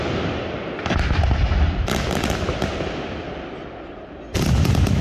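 Pirotecnia Benavente aerial firework shells bursting: a heavy bang with a quick cluster of crackling reports about a second in, a fading rumble, then another sudden loud bang near the end.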